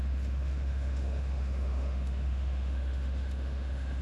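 Vehicle engine running steadily at low revs, a constant low rumble, as a truck tows a large motor yacht on its trailer up the ramp.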